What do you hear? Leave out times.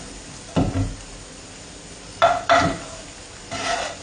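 A cooking utensil knocking and scraping against a frying pan, about six or seven separate irregular clacks, as asparagus tips and prawns are scooped out of it.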